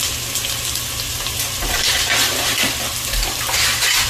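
Washed rice and seasonings sizzling gently in a pot on low heat, with scattered faint crackles.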